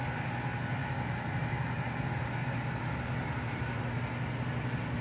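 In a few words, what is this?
oven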